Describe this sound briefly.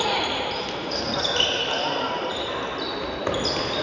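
Handball bouncing on a sports-hall floor among players' calls and shouts.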